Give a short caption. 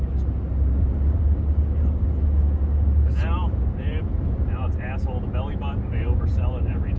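Steady low road and tyre rumble inside a Toyota Prius cabin at highway speed, around 80 mph.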